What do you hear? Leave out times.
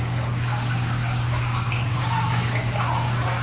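Water pouring steadily into a koi pond, churning and splashing at the surface, over a low steady hum.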